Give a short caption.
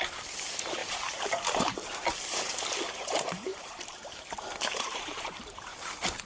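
Creek water splashing and sloshing as long-handled tools are worked through a pile of sticks and brush clogging a culvert, with irregular sharp knocks and cracks.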